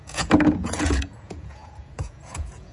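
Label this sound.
cleaver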